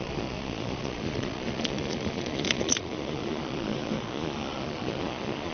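Wind buffeting the microphone over the wash of sea waves on the shore, a steady rushing noise. A few faint sharp clicks come about one and a half to two and a half seconds in.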